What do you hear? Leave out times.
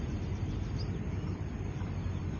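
Outdoor ambience: a steady high-pitched insect drone over a low rumbling background.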